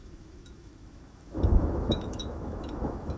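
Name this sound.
thunder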